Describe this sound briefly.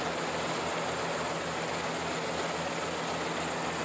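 Small helicopter running on the ground with its rotor turning: a fast, even beat of the blades over a steady engine whine, unbroken and loud.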